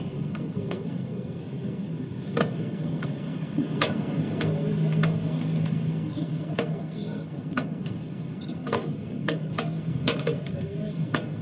Toplicin venac, water dripping, Belgrade